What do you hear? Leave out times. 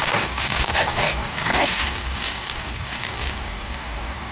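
Translucent sandwich-wrapping paper crinkling as it is folded tightly around a stacked burger.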